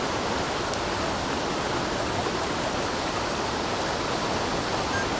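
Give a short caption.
Steady rush of water pouring through a concrete spillway outlet: an even, unbroken hiss.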